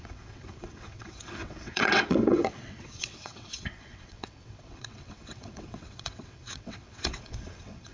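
Hands handling craft materials on a workbench: one loud crunching rustle about two seconds in, then scattered small clicks and taps.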